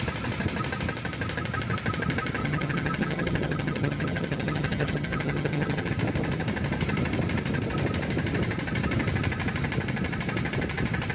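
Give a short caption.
FTI pneumatic diaphragm pump running on compressed air, with a rapid, steady pulsing.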